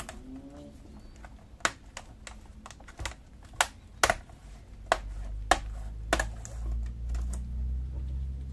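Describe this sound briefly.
Plastic clips of a Toshiba Satellite C660 laptop's keyboard cover strip clicking loose one by one as a pry tool works along it, a scatter of sharp snaps and taps.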